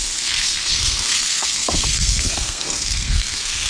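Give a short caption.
Water jetting from a pistol-grip garden hose spray nozzle onto a horse's wet coat, a steady hiss with uneven splashing.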